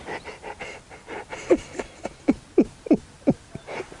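A man laughing in breathy, panting bursts: a run of short "ha" sounds, each falling in pitch, coming thickest in the second half.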